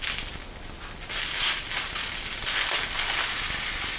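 Plastic bubble wrap crinkling as it is handled and pulled off a wrapped object, growing busier after about a second, with one sharp click about three seconds in.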